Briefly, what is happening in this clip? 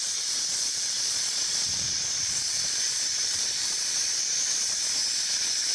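Small steam tank locomotive chuffing with repeated exhaust beats as it moves off.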